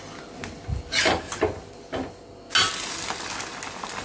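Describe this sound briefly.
Spatula scraping and tapping against a frying pan as an egg omelette is worked loose and folded.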